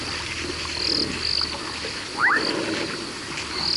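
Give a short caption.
Frogs calling.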